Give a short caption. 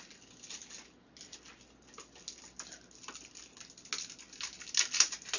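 Foil trading-card pack being crinkled and torn open by hand.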